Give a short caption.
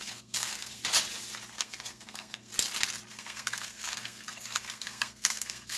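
Scissors snipping through a thin paper sale flyer in irregular cuts, with the paper rustling and crinkling as it is turned.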